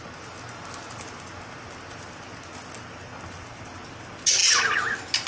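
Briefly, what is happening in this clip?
Budgerigars chirping and squawking in short bursts of chatter.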